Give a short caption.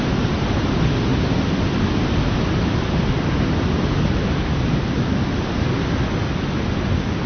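Steady rushing of the flood-swollen Sixteen Mile Creek, high after heavy overnight rain, growing slightly fainter over the stretch.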